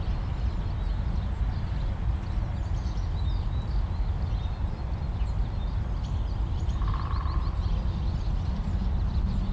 Panketal, Berlin - morning ambience
Panketal, river Panke (inaudible), morning ambience, distant traffic hum (6dB filter at 80Hz)
(Sony PCM D50, DPA4060)